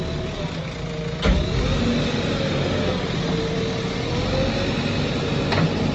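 JCB 3DX backhoe loader's diesel engine running under working load, its pitch rising and falling as the front bucket works the gravel. A sharp metallic clank comes about one and a half seconds in, and a lighter knock near the end.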